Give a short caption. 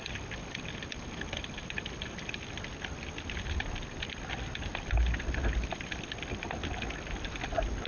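Underwater ambience on a shallow rocky seabed: a dense, continuous crackle of sharp clicks, typical of snapping shrimp.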